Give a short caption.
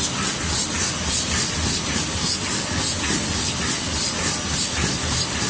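Interfold dispenser napkin machine running: steady machine noise under a high hiss that pulses at a fast, even rate.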